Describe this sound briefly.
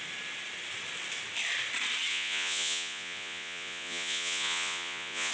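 Plastic crates being handled and moved over a tiled floor: several short scraping, rustling noises over a steady hiss.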